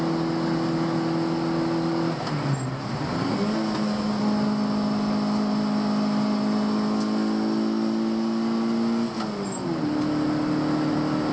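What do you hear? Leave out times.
Fiat Cinquecento 900's small four-cylinder engine running hard under racing load.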